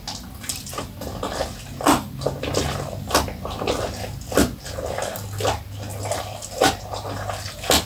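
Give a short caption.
Watery slime being kneaded by hand in a plastic bowl: faint squelching with about five sharp wet pops spread through.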